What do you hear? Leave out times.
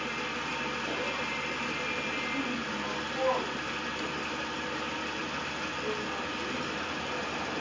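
Steady background noise of an outdoor ambience.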